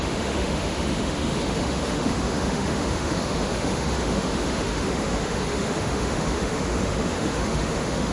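Steady rushing noise of Athirappilly Falls, a large waterfall, unchanging throughout.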